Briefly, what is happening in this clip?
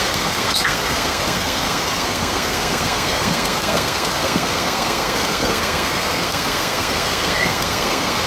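Steady rushing outdoor noise.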